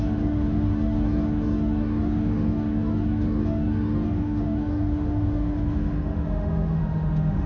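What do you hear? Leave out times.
Scania K230UB city bus's diesel engine and drivetrain heard on the move.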